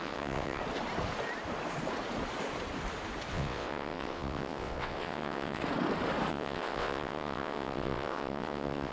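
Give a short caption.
Shallow, fast river water rushing over a rocky bed close to the microphone.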